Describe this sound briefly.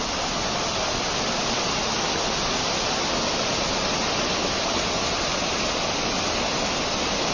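Small woodland waterfall cascading over moss-covered rock ledges: a steady rush and splash of falling water.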